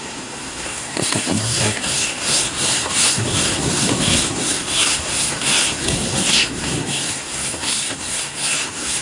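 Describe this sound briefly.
A blade scraping along a stalk of green bamboo, shaving it into fine fibres in quick repeated strokes.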